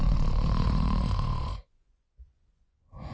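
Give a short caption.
A person snoring in a steady sleep rhythm.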